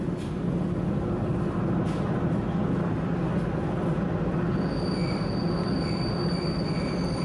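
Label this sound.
electric train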